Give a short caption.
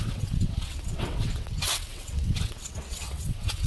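Indistinct background voices over outdoor noise, with scattered sharp clicks.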